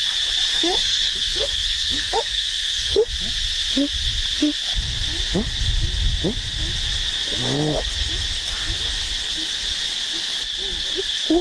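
Steady high-pitched insect chorus, with many short hooting calls that sweep up and down in pitch scattered through it and one fuller, voice-like hoot about seven and a half seconds in.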